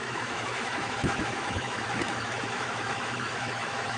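1952 Logan 920 metal lathe running, spinning a bark-covered hemlock log in its chuck before any cut is taken: a steady running noise over a low hum, with a light knock about a second in.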